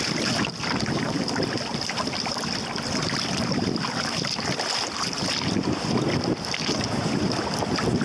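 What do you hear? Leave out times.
Wind buffeting the microphone over choppy water lapping against a kayak hull, with the splash and drip of kayak paddle strokes.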